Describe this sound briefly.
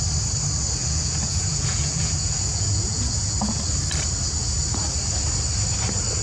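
Steady high-pitched drone of insects, with a few faint clicks scattered through it.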